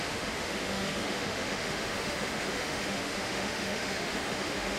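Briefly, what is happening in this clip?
Lathe with a hydraulic copy turning attachment running its automatic cycle, the spindle, hydraulic power pack and cutting tool making a steady, even machine noise with a constant low hum as a steel bush is turned.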